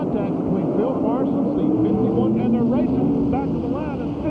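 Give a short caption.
NASCAR stock cars' V8 engines running at racing speed, under a big crowd cheering and yelling through a crash at the finish.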